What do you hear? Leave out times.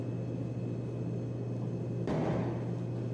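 A kitchen knife set down on the worktable.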